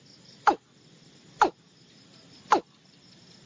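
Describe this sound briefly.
Watercock calling.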